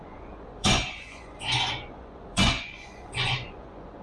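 Short sledgehammer striking an oil-quenched railroad spike clamped in a vise, metal on metal: three hard blows about 1.7 seconds apart, each followed by a fainter knock, as the spike is hammered over to break it in a break test.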